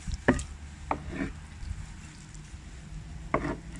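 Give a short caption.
Kitchen knife cutting raw chicken into pieces on a wooden cutting board: irregular knocks and taps of the blade on the board, with a few heavier thuds.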